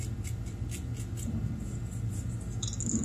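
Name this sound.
safety razor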